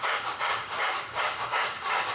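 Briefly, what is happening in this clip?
Model steam locomotive sound decoder playing a steady, rapid chuffing exhaust beat through the engine's small onboard speaker as the locomotive runs.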